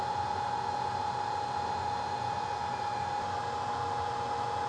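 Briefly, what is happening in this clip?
Hot-air blower and fans of a Zhuomao ZM-R5860C BGA rework station running during chip removal: a steady rush of air with a high fan whine.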